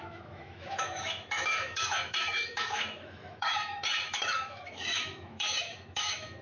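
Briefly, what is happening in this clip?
A metal utensil scraping and clinking against a steel cooking pot as cooked instant noodles are served out into a bowl.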